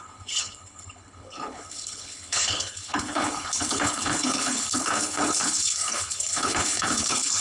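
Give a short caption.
Cashews and raisins frying in ghee in a small steel pan, sizzling, with a metal spoon clinking and scraping against the pan as they are stirred.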